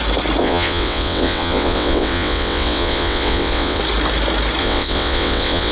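Steady low hum and road noise of a slow-moving vehicle, with scattered short soft knocks.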